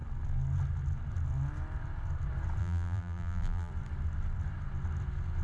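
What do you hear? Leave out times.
Car engine running and revving up and down as the car slides on snow-covered ice, heard through a microphone mounted on the outside of the car with a heavy low rumble of wind and tyre noise.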